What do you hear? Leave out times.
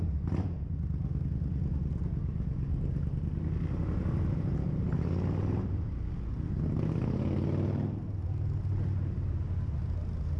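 Kymco Xciting 250 scooter's single-cylinder engine running while riding slowly in traffic, under a low rumble of wind on the microphone. The engine note rises and falls a few times as the throttle is opened and closed.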